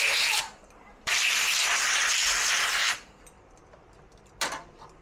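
Compressed-air blow gun on a compressor hose blasting in two bursts, a short one and then one of about two seconds, blowing dust out of a clogged graphics-card heat sink. A brief knock follows near the end.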